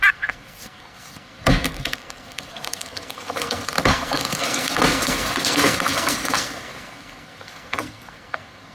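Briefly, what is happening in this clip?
Axe chopping into a green tree limb.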